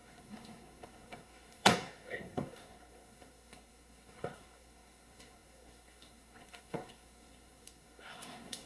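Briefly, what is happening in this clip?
Knife or box cutter scraping along the plastic wrap on stacked cardboard trading-card boxes.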